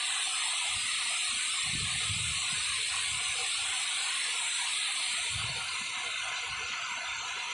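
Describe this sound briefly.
Waterfall plunging into a pool.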